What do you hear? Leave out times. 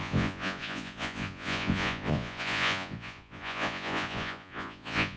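Cardboard shoebox and paper wrapping being handled: a continuous run of rustling and crackling, broken by frequent light knocks and taps.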